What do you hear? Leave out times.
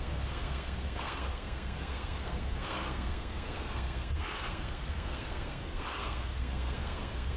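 A woman's faint, rhythmic exercise breathing.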